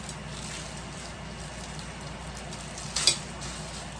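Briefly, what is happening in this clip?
Plastic packaging crinkling and rustling as a fishing rod is pulled out of its clear plastic sleeve.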